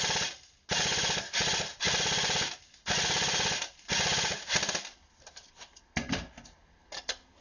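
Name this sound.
airsoft gun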